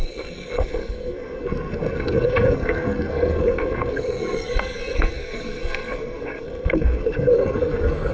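Underwater sound picked up by a camera in its housing on a scuba dive: a steady drone under repeated low rumbles of a diver's exhaled regulator bubbles, with scattered sharp clicks.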